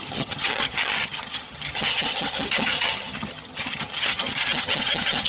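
Airsoft gunfire: electric replica rifles firing in quick runs of sharp clacks, thickest about two to three seconds in.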